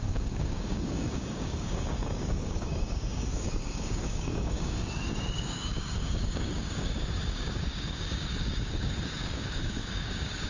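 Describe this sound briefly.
F/A-18 Hornet's twin jet engines running at the catapult: a loud, steady rumble with a high turbine whine on top.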